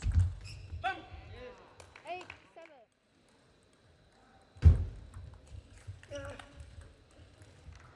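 Table tennis play: sharp knocks of the ball on bats and table with a heavy thump about half a second in, then a player's shout. After a short break, a single loud thump comes about five seconds in, as the next point starts, followed by a few more ball knocks and voices.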